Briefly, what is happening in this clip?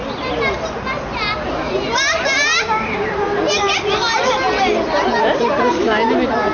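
Children's voices: several talking and calling at once.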